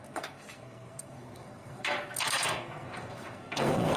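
A ratchet wrench working a bolt under a car, starting suddenly near the end as a loud run of rapid clicks. Before it come a single metallic click and a couple of short scrapes.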